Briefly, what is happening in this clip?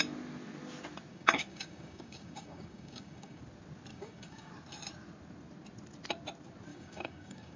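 Kitchen knife cutting through a cooked chicken on a glass plate: scattered clicks and taps as the blade meets the plate.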